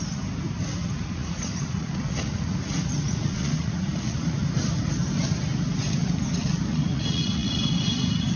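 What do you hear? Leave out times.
Steady low rumble of road traffic.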